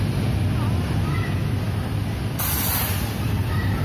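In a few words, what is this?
drop tower ride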